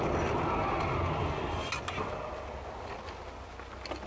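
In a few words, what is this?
car road noise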